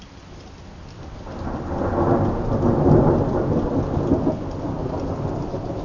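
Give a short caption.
Light rain.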